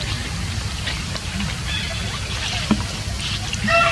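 Dry leaf litter rustling faintly as a baby macaque handles leaves, over a steady low rumble, with a short high-pitched call right at the end.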